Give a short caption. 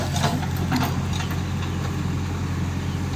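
Steady low drone of the diesel engines of a Mahindra 575 DI tractor and a JCB 3DX backhoe loader running together.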